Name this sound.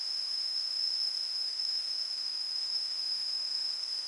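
insects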